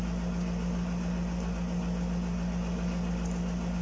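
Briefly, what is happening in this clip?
Steady low electrical hum of a room air conditioner running, one constant tone over a low rumble.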